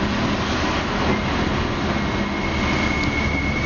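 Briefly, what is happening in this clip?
Mercedes-Benz O-500M city-to-city bus heard from inside the passenger cabin while driving. The engine runs steadily and its pitch rises and falls with the throttle, over road and tyre noise and the rattles of the bus body.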